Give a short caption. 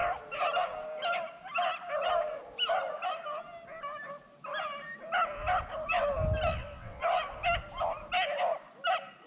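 A pack of beagles in full cry, baying in overlapping voices as they run a rabbit's scent trail.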